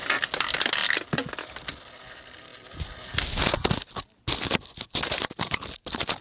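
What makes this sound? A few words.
pachinko machine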